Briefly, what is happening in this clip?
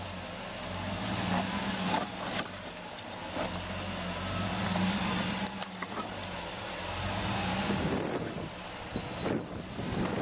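Ram 2500 pickup's engine running steadily at low speed as the truck crawls over rocks on honeycomb airless tires, with scattered knocks and crunches of stones under the tires.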